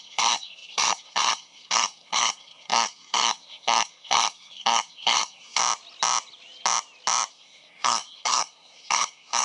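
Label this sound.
corn crake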